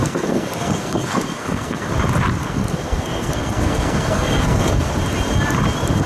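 Steam locomotive running slowly, steam hissing under a rough low rumble, with wind buffeting the microphone in a snowstorm.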